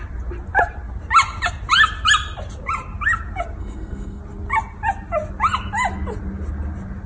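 Newborn red-nose pit bull puppies squealing and whimpering while nursing: short, high cries that each drop in pitch, a quick run of them in the first half and another bunch a little past the middle.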